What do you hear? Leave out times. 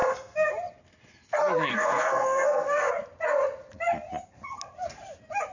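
Beagle puppies barking.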